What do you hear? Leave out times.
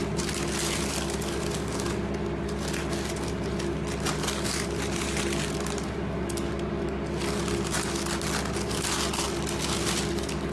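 A thin, slightly see-through sheet of printed paper rustling and crinkling as it is handled and laid over a collage, in irregular bursts.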